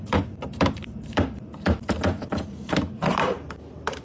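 Hard plastic taps and clacks as snack packages are set into a clear plastic organizer bin: a run of sharp, irregular knocks, about two a second.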